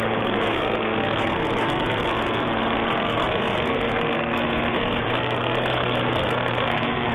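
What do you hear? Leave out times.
Extra 300 model aircraft's engine and propeller running hard, heard from a camera mounted on the plane, very loud throughout.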